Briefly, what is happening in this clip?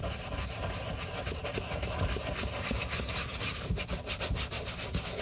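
Rubbing and brushing on a white leather sneaker: a terry towel wiped over the upper and a bristle brush scrubbed inside the shoe.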